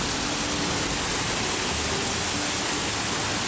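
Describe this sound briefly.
Kirihara Falls, a waterfall 40 m wide with a 12 m drop, pouring with a loud, steady rush of water.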